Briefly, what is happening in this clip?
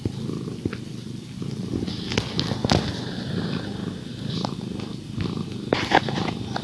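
Domestic cat purring steadily while being stroked on the head, a low continuous rumble. A few sharp clicks cut in.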